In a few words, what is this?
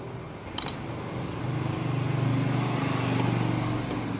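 spoon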